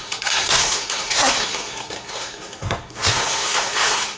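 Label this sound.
card pack wrapper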